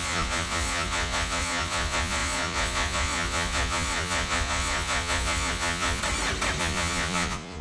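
Starter motor cranking the freshly rebuilt Mazdaspeed 3's 2.3-litre turbo four-cylinder engine in an even rhythmic chug without it firing, to prime the oil system and build oil pressure. It stops abruptly about seven seconds in.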